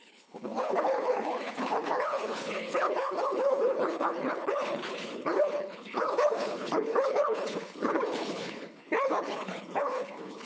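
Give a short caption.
A Labrador and a German shepherd barking at each other through a gate.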